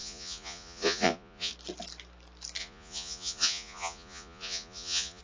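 Clear plastic bag around a model-kit sprue crinkling and rustling as it is handled, in irregular crackles with a few sharper snaps.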